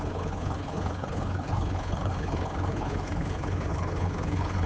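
Tractor engine idling steadily with an even, fast low pulse.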